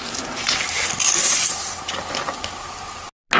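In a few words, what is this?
hammer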